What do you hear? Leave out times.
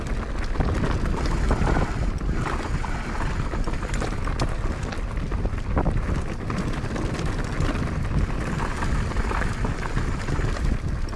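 Wind buffeting the action camera's microphone over the steady rumble and rattle of a mountain bike descending a rough trail. Many short knocks and clicks come from the tyres and bike hitting rocks and roots.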